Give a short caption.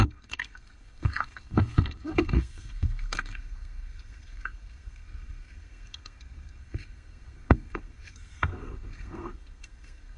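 Seawater splashing and sloshing against a camera housing held at the water's surface.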